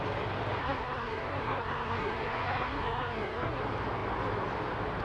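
Steady, distant jet-engine noise from an Airbus A320 on the runway: an even rush with a faint steady whine, mixed with passing road traffic.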